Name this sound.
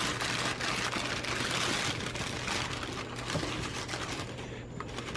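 paper bag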